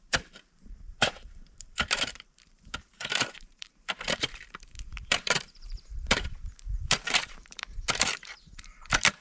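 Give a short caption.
Long-handled shovel digging stony soil.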